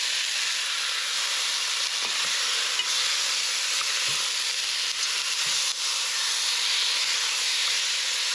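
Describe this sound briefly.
Rabbit and grouse pieces sizzling as they fry in hot rendered pork fat in a steel pot.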